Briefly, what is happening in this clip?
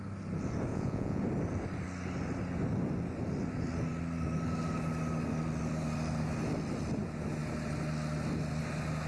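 Diesel engine of a loaded log truck running steadily as the truck drives past, a deep engine note over road and tyre noise.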